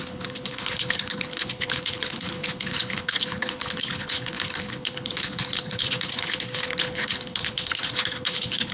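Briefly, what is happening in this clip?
Continuous typing on an Acer PC keyboard: a dense, uneven stream of key clicks, with a faint steady hum underneath.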